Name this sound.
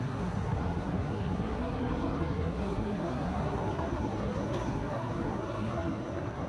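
background rumble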